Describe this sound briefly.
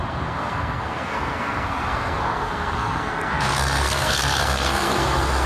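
Steady highway traffic: cars and diesel semi trucks passing on a multi-lane highway.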